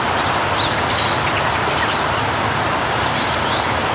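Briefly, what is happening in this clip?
Small birds chirping and calling repeatedly over a steady hiss and low hum from the narrowboat under way.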